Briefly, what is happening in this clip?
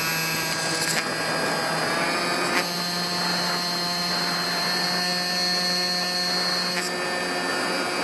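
Brushless electric motor and propeller of a foam RC model plane running steadily in cruise: an even hum with a high whine above it.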